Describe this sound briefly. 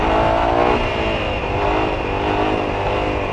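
Honda CRF250L's single-cylinder four-stroke engine under way, its pitch rising and falling as the bike accelerates and the throttle eases.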